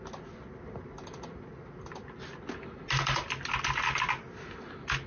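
Typing on a Pictek PC244A mechanical keyboard: a few faint key clicks, then a quick run of clacking keystrokes starting just past halfway, and one more keystroke near the end.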